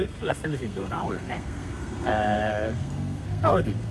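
A man talking over a low hum of road traffic. About midway a steady pitched tone sounds for about half a second.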